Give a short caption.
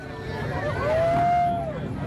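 Engines revved hard during street burnouts, the pitch climbing and dropping, with tyre squeal.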